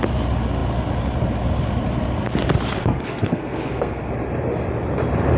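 An electric fan running with a steady airflow noise and a low hum that grows louder near the end, with a few knocks and rustles from the phone being handled and carried.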